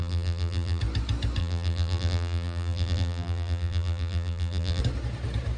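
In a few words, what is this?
motorcycle engine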